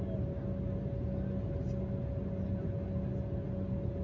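Steady drone inside the passenger cabin of an Embraer E190 jetliner in flight: the rumble and rush of its GE CF34 turbofan engines and the airflow, with a constant mid-pitched hum that holds level throughout.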